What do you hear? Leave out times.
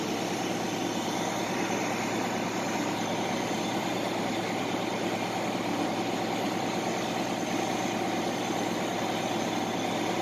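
Fire truck's diesel engine running steadily, an even drone.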